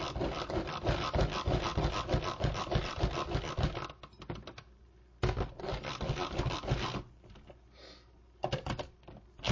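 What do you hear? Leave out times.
A Pampered Chef manual food processor being pumped by hand, its plastic plunger clattering and its blades chopping chestnuts in fast strokes.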